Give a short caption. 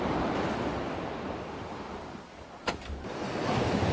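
Small waves breaking and washing up a fine white shingle beach.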